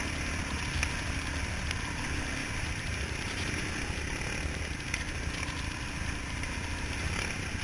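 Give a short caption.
Single-cylinder four-stroke dirt bike engine running as it rides a rough trail, with irregular knocks and rattles from the bumps.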